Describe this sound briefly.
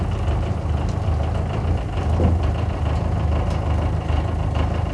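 Achenseebahn rack steam locomotive standing in steam with a steady low rumble and a few knocks.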